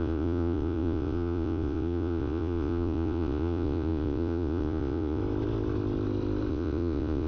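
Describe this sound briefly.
A 2002 Honda XR200's single-cylinder four-stroke engine runs as the dirt bike is ridden along a trail.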